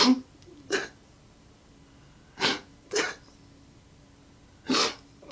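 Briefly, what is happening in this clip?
A man crying.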